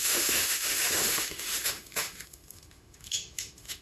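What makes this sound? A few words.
bubble wrap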